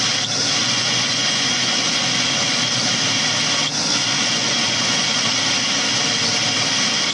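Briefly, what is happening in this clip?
Steady hiss on the submersible's live audio link.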